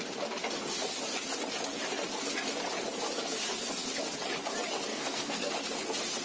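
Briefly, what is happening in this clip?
Drum-type chicken plucker running steadily, its spinning base plate tumbling a whole chicken against the drum's rubber plucking fingers.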